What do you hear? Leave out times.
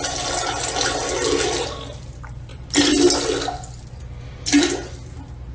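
Toilet flushing.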